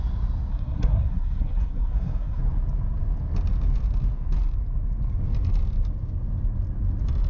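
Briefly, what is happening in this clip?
Steady low rumble of a car driving slowly on an unpaved dirt road, heard from inside the cabin, with frequent small clicks and rattles from the tyres on the rough surface.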